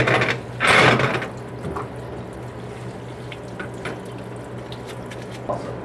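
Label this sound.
parts washer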